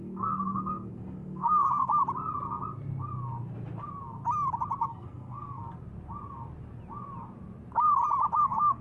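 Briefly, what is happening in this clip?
Zebra dove (perkutut) cooing.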